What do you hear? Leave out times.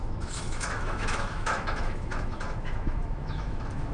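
Glass sliding door and metal security grille being unlatched and slid open: a run of clatters and scraping over a steady low rumble.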